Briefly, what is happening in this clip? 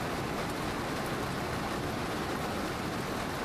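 Steady rainfall: a dense, even hiss of rain on surfaces, with no distinct thunderclap or rumble.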